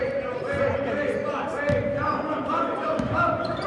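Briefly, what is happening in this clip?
Basketball bouncing on a hardwood gym floor during play, among scattered shouts and voices from players and spectators, echoing in the gymnasium.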